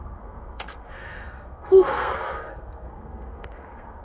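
A woman sighing: a breathy "whew" blown out about two seconds in, fading over about half a second.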